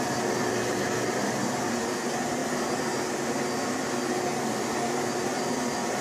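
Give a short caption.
Hoover Preferred upright vacuum cleaner running steadily at full power: a constant motor whine over a rush of air.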